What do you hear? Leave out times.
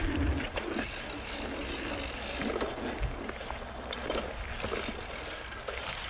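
Mountain bike being ridden: tyres rolling on the track under a steady low rumble, with many scattered clicks and knocks from the bike.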